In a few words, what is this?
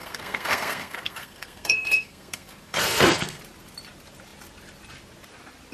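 chip crunching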